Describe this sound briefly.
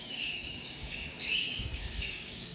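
Swiftlet call sound played through tweeter speakers at a swiftlet house's bird entry hole: a steady string of short, high chirps.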